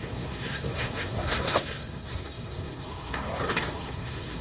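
Kerosene wick stove just lit, its flame burning with a steady low hiss, with a faint metallic click about one and a half seconds in.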